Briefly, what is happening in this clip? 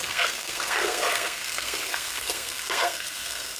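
Quail halves and chopped onion sizzling as they fry in hot oil in a frying pan.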